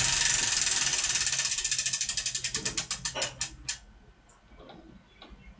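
A prize wheel spinning, its pointer clicking rapidly past the pegs. The clicks slow and space out until the wheel stops about three and a half seconds in.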